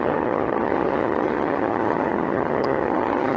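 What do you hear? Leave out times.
A sound installation playing through loudspeakers: a loud, dense, rumbling drone with a low bass that swells and fades underneath.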